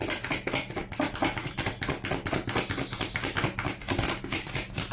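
A tarot deck being shuffled by hand: a quick, even run of soft card-on-card clicks, several a second.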